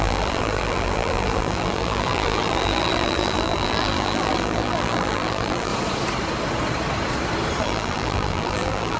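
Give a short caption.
City street traffic noise with people talking nearby.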